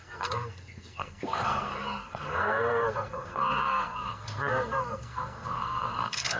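Young hippo giving a series of about six wavering, pitched distress cries while being attacked by hyenas.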